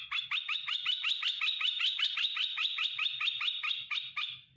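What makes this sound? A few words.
bulbul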